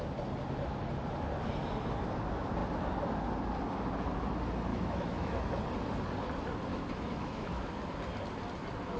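Steady low rumble and hiss of city vehicle traffic, with no single event standing out.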